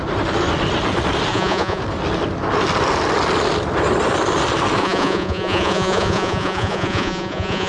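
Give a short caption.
Vintage Tamiya Hornet electric RC buggy driving on gravel, its motor and gears whining and its tyres scrubbing on the grit.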